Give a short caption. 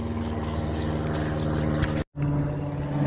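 Propeller airplane passing over, its engine droning steadily at one pitch.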